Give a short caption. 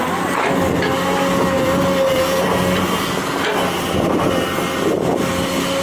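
Caterpillar hydraulic excavator running while it digs soil.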